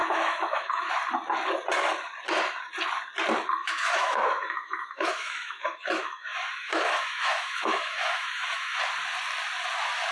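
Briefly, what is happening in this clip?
Wooden spatula stirring soya chunks and vegetables in a pressure cooker pot, with repeated clicks and scrapes over a steady sizzle.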